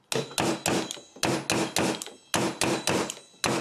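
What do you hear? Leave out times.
The back of a pair of vice grips (locking pliers) striking a keyless drill chuck in rapid glancing blows to break loose a frozen, jammed chuck. There are a few light taps first.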